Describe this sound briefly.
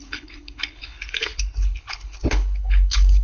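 A person eating grilled chicken kebab close to the microphone: irregular crunchy, crackling bites and chewing with wet mouth sounds.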